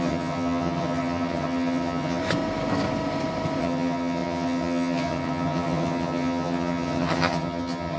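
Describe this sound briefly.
Steel hinged-belt chip conveyor of a CNC lathe running steadily, carrying steel chips up its incline: a constant motor hum with occasional sharp clanks from the belt plates.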